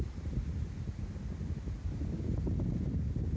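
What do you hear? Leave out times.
Wind buffeting the microphone: a loud, gusting low rumble that rises and falls without a break.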